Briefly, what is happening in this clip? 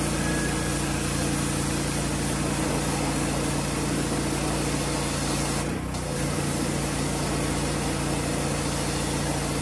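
Ryobi gas pressure washer's 212 cc single-cylinder engine pull-started, catching at once and running steadily, with the hiss of the high-pressure water jet striking a wooden deck. The level swells and drops a few times.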